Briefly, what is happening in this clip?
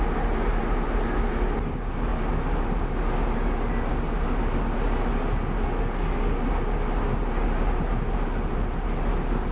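Steady rumble and rush aboard the ferry Stena Superfast VIII under way at sea: the ship's engine drone mixed with the hiss of water streaming along the hull.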